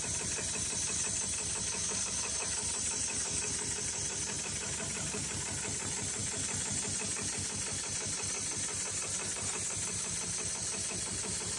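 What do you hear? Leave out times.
HighTex 7273CNC heavy-duty programmable pattern sewing machine running steadily, stitching a pattern through stiff winch-strap webbing with very thick thread: a fast, even chatter of needle strokes over a steady high hiss.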